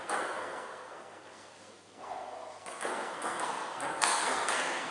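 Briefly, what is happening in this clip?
Table tennis rally: the ball clicking in quick alternation off rubber bats and the table, echoing in a large sports hall.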